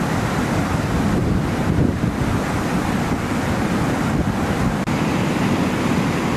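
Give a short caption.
Steady rush of a mountain waterfall tumbling over rocks.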